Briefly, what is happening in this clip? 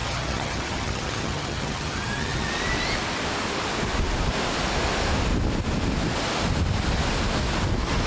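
Steady rushing roar of a large waterfall.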